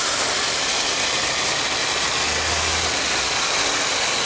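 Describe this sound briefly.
Toy electric train running on Marx O34 tinplate track: a Lionel 246 steam locomotive's motor and wheels make a steady running noise.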